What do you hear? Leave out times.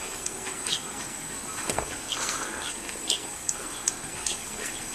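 Corgis running and playing in snow: scattered short, high crunches and clicks.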